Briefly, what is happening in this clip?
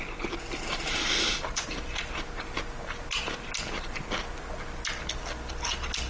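Close-miked eating: crunching bites and chewing of chonggak (young radish) kimchi, with short, sharp crunches throughout.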